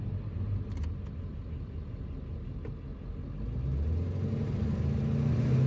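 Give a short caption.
Ford 7.3 Powerstroke turbo-diesel V8 pulling under hard acceleration, heard inside the cab: the engine note climbs early, settles.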